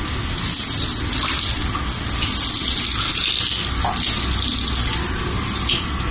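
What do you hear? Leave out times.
Hose spray hitting a Doberman's wet coat and the kennel's wire mesh.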